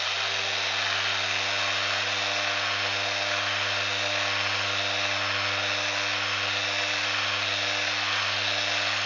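Electric random orbital sander running steadily with its pad on a cherry board. It shuts off near the end.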